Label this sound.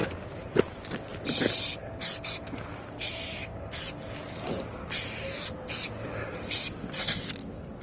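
spray can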